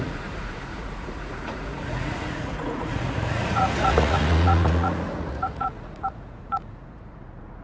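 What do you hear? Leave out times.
A car engine runs steadily on a street.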